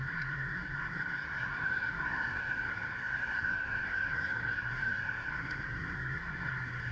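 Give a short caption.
Asphalt modified race car's engine running hard at racing speed, heard from the car.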